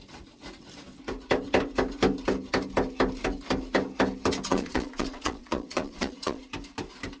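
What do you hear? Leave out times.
Hand tools scraping at dry packed earth.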